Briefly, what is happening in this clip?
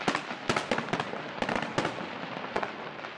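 Aerial fireworks display: a dense, irregular run of sharp bangs and crackles from bursting shells.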